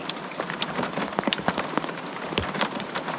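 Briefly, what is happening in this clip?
Pouring rain: a steady hiss of rain on the lake, with many separate drops ticking close by.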